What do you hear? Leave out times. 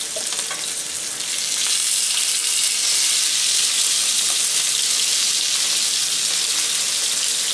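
Red snapper fillet frying skin-side down in a pan.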